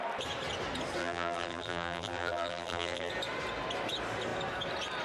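Basketball game sounds in an arena: a crowd murmuring throughout, with sneakers squeaking on the hardwood floor many times and a basketball bouncing.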